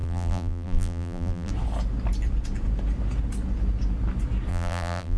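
Close-miked eating: scattered small clicks and mouth sounds, then a loud noisy slurp of noodles about five seconds in, over a steady low rumble.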